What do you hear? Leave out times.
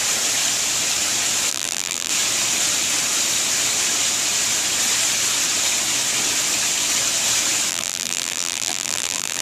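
Steady, even rush of running water in a koi holding tank.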